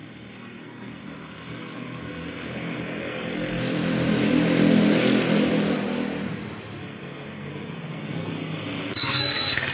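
A motor vehicle driving past: engine and road noise swell to a peak about four and a half seconds in, then fade away. Near the end the sound jumps abruptly to a louder noise with a short high tone.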